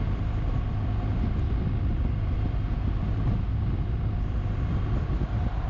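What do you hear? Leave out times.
Motorcycle riding at steady speed on an open road, with wind rushing over the microphone as a heavy, steady rumble and the engine's tone faint beneath it.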